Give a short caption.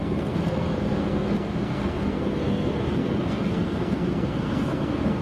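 Loud, steady mechanical rumble with a constant low hum, unchanging throughout.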